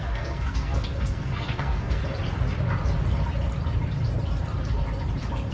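Small drips and light splashes of water in a stainless-steel basin as raw pig brains are rinsed and handled by hand, with scattered soft wet ticks over a steady low rumble.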